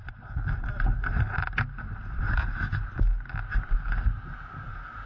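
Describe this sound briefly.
Rumbling buffeting and scattered knocks on a helmet-mounted camera's microphone as the helmet is moved about, over a steady rushing noise.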